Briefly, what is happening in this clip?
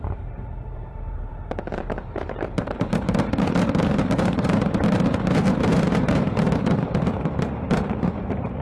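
Fireworks crackling and popping.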